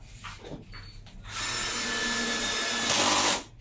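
A power tool runs for about two seconds, starting about one and a half seconds in. It grows louder for its last half second, then stops abruptly.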